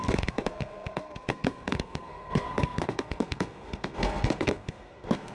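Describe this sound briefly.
Aerial fireworks going off in a rapid string of sharp bangs and crackles, with a few long, steady whistles between the bursts.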